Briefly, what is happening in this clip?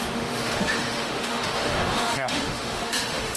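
Background chatter of other diners in a small eatery over a steady low hum, with a few light clinks of cutlery and dishes.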